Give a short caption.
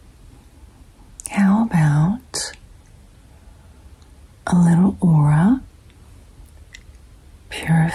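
A woman's soft, half-whispered voice speaking three short phrases, with quiet pauses between them.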